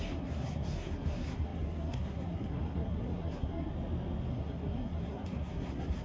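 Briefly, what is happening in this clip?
Sand cloth rubbed back and forth on a copper suction line, cleaning the pipe bright before it is brazed.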